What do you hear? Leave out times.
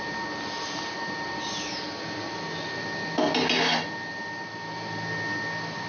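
Fried eggplant pieces tipped from a china plate into a stone mortar of sambal.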